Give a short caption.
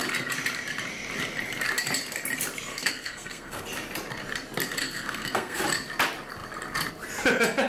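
Ice cubes clinking and rattling against a glass mixing glass as a metal bar spoon stirs a cocktail, a continuous run of small clinks. The drink is being stirred over ice to chill it.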